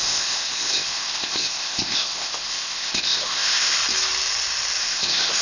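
Chicken pieces and onions sizzling steadily as they fry in a kadai, stirred with a steel slotted spoon that scrapes and knocks against the pan at irregular moments.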